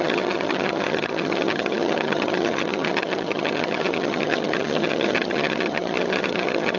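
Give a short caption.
Motor scooter engine running steadily at cruising speed, with wind and road noise rushing over the machine.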